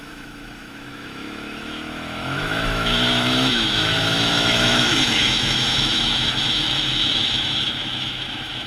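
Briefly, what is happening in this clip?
Dual-sport motorcycle ridden at road speed: steady engine drone under loud wind noise.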